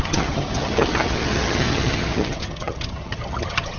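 Wind noise and small waves lapping around a trimaran's hull in shallow water, with a few light knocks scattered through.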